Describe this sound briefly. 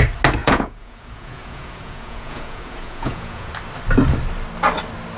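Metal parts of a Hobart mixer's shaft and gear assembly being knocked and handled.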